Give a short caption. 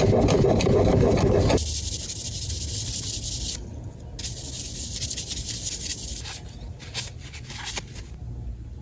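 Steel chisel in a honing guide pushed back and forth on an abrasive sharpening surface.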